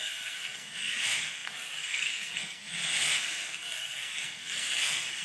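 Balanduino balancing robot's two geared DC motors whirring as it drives and turns, swelling and easing about four times as the speed changes.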